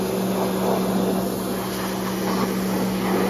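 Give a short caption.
Pressure washer running steadily, its pump motor humming under the hiss of the water jet spraying onto the mower's deck and engine.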